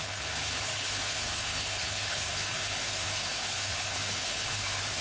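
Steady hiss from the lit boiler of a Märklin 16051 toy steam engine as it comes up to the boil, with one sharp metallic click just after the start as a cap is fitted on the cylinder block.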